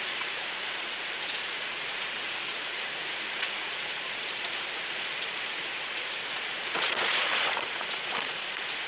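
Chilli plants rustling and crackling as ripe red chillies are picked: a loud burst about six and a half seconds in and a shorter one a second later, with a few small clicks. A steady hiss lies under it.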